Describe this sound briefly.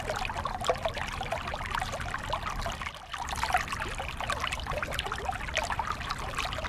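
Shallow stream water spilling over rock ledges in a small cascade, heard close up as a steady trickling and splashing.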